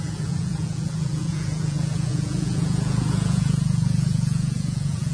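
An engine running steadily with a low hum, growing louder about three and a half seconds in and then easing off.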